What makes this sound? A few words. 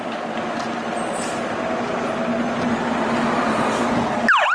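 fire truck siren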